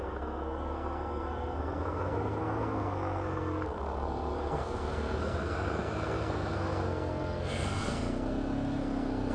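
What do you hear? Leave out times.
Motorcycle engine pulling away and running under way, its pitch rising and falling with throttle and gear changes.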